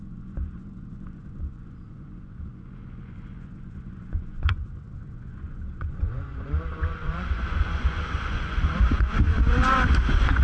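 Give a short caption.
Polaris Pro RMK 800 snowmobile's two-stroke engine idling steadily, with a few isolated clicks.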